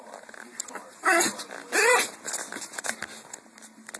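Dog vocalizing in play: two short, loud calls, one a little over a second in and one about two seconds in, the second rising and falling in pitch.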